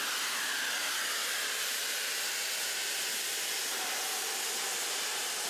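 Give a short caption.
Steam tank locomotives, including the Stroudley A1 Terrier 'Fenchurch', blowing off steam with a loud, steady hiss.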